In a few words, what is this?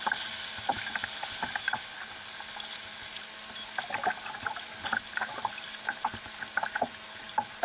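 kayak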